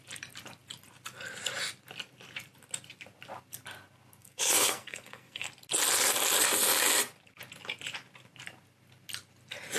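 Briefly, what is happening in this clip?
Close-up slurping of spicy Korean instant ramyeon noodles: five loud slurps.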